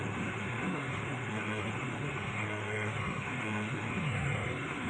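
Twin 250-horsepower outboard motors running steadily at cruising speed, driving a wooden speedboat, with the rush of the wake and spray behind the stern.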